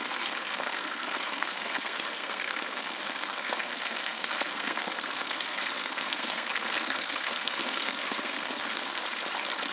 Soundscapes > Nature
Loud Small Stream
drops, river, stream, trickle, water, waterstream